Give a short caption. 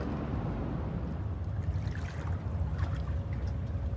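Steady low engine rumble of a boat, with wind on the microphone and scattered light knocks.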